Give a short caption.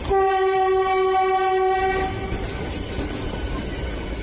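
Indian Railways express train passing close by: a steady rumble of coaches rolling on the rails, with wheel clicks over the rail joints in the later part.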